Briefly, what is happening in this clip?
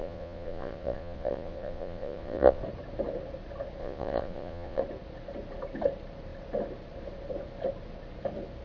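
Underwater ambience from a camera on the seabed.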